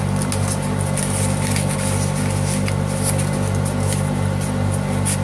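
Origami paper being folded by hand: faint crinkles and rustles as the sheet is handled and creased, over a steady low hum.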